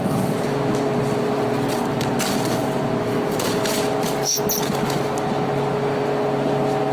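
A pinto colt's hooves thudding softly on the dirt arena footing as it trots loose, a few scattered thuds and clicks over a steady hum. One short, sharp sound a little past the middle is the loudest thing.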